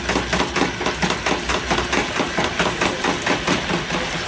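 A utensil whisked quickly round a plastic measuring cup, mixing a flour-and-liquid gravy, clicking against the side about five times a second.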